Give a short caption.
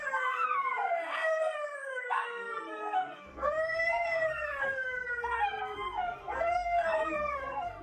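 A brown poodle and a man howling together.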